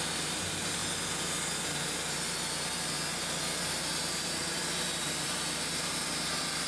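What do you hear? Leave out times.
Wood-Mizer LT35 portable band sawmill running.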